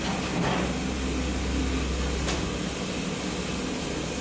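Steady rumbling hiss of a gas burner under a large aluminium cooking pot of tomatoes in oil, with a faint click about two and a half seconds in.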